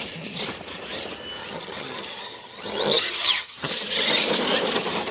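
Radio-controlled monster truck running on a dirt track, its motor whining up in pitch as it accelerates about three seconds in, with tyres scrabbling over the dirt. A single sharp knock comes a little before four seconds in.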